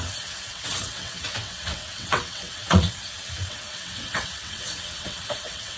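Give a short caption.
Kitchen cooking sounds: a utensil clicking and knocking against cookware at irregular moments.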